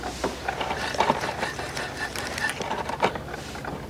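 Fishing reel being cranked during a retrieve: irregular mechanical clicking and knocking over a faint low steady hum.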